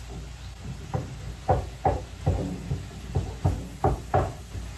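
Wooden spatula knocking against a pan as food is stirred: a string of irregular knocks, about nine in three and a half seconds, the loudest near the end.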